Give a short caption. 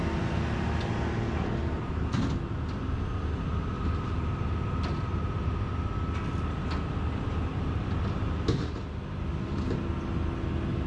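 A large engine running steadily with a thin whine over it, and scattered knocks and clanks of metal.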